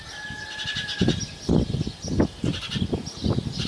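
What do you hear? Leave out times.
Animal calls.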